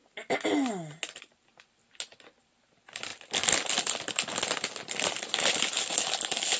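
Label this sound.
chip bag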